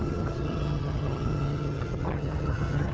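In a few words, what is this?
electric motorbike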